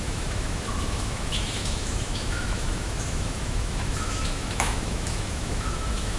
Saint Neot, Wielka Brytania - inside cavern
soundscape inside Carnglaze Cavern